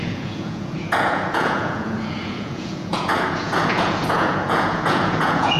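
Table tennis ball bouncing on a hard surface: two bounces a little over half a second in, then a quick, even run of bounces about three a second through the second half.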